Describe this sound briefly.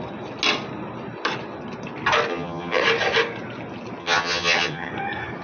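A spatula stirring and scraping through a pan of simmering sponge gourd and misua noodle soup, with sharp knocks against the metal pan.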